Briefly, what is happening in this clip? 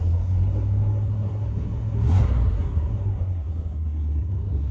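1979 GMC K20 pickup's engine running as the truck is driven slowly and repositioned.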